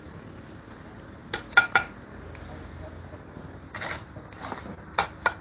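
Bricklaying: sharp clinking taps of a steel trowel against bricks and mortar, three quick taps about one and a half seconds in and three more near the end.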